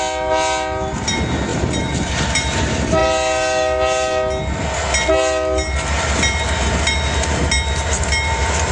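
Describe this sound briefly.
Diesel freight locomotive horn sounding a multi-note chord in four blasts for a grade crossing.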